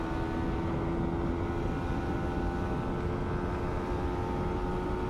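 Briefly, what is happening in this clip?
Yamaha R15M's 155 cc single-cylinder engine running at highway speed, about 108 km/h, a steady engine note over wind rumble on the microphone.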